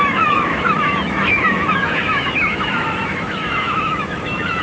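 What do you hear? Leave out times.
Many birds calling at once, a continuous chatter of short overlapping chirps and squeals.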